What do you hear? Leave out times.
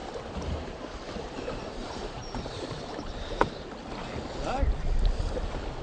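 Wind rumbling on the microphone over choppy lake water slapping against a boat's hull.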